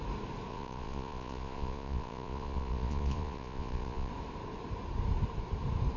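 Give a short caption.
Wind buffeting an outdoor microphone.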